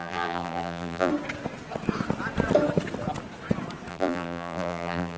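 Jugger players shouting to one another across the pitch during play, with a few sharp knocks scattered among the shouts.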